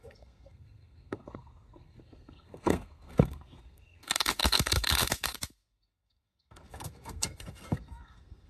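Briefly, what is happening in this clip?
A hand screwdriver scrapes and clicks faintly against the rusted terminal screws of a car amplifier.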